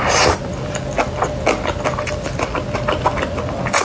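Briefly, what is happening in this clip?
Close-up eating of sauced noodles: wet chewing and smacking clicks.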